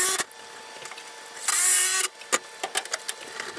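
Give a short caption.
Cordless drill run in short bursts, driving screws into a wooden door frame, among knocks and clatter of boards and tools being handled.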